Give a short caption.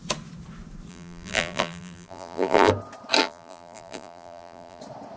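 Light handling noises on a workbench.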